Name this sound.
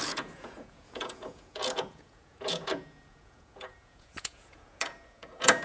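ratchet wrench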